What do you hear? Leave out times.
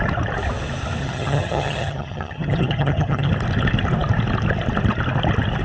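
Scuba breathing heard underwater: a short regulator hiss on each breath in.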